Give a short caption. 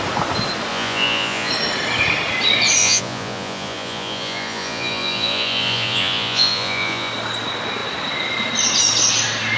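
Wild songbirds singing in woodland.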